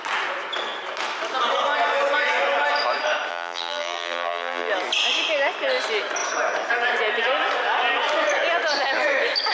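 Basketball game on a wooden gym floor: the ball bouncing in sharp thuds, short high sneaker squeaks, and players calling out to each other, busiest from about one and a half seconds in.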